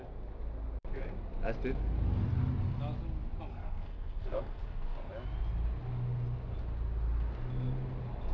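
Diesel engine of a London double-decker bus heard from on board, a low drone that swells and eases as the bus moves off and drives on, with passengers' voices over it.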